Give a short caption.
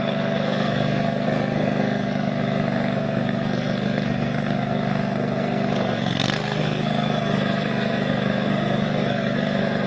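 Craftsman DYT 4000 riding mower's engine running steadily while the tractor drives along.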